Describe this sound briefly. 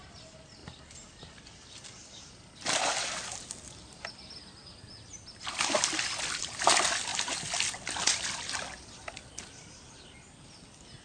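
Hooked fish splashing in pond water as it is reeled in.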